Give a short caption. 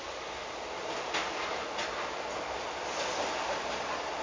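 São Paulo Metro train passing close by on an elevated track.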